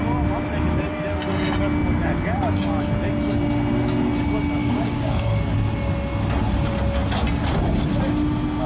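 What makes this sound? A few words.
garbage truck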